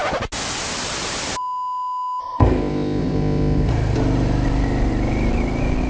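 Television static hiss, then a steady high beep like a test tone for about a second, cutting to a Harley-Davidson V-twin motorcycle engine running loud at road speed.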